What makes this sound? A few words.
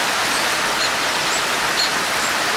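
outdoor ambience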